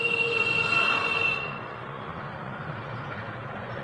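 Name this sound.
horn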